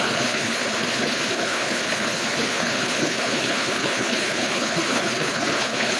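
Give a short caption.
Dog-powered wooden slat mill running under a running dog: a steady mechanical noise from the slats turning over the rollers.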